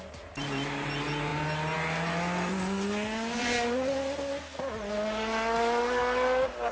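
Highly tuned turbocharged Mitsubishi Lancer Evolution (about 900 hp on a 6766 turbo at 48 psi) pulling hard at full throttle through the gears with all four tyres spinning. The engine note climbs steadily and drops at upshifts about half a second in, near five seconds and near seven seconds.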